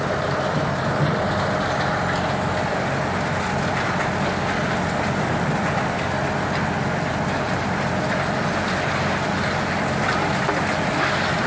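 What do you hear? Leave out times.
Long-reach demolition excavator's diesel engine and hydraulics running steadily under load, with a steady whine on top.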